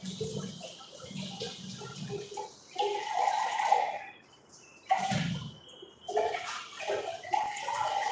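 Water from a kitchen tap running on and off as something is rinsed under it at the sink.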